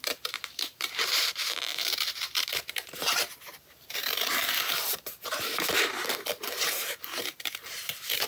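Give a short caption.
Scissors cutting out a printed waterslide decal from its paper sheet in many short, irregular snips.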